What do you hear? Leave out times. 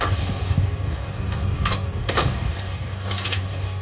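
Socket ratchet wrench clicking irregularly in short spurts as it tightens a nut on sheet metal, over a steady low hum.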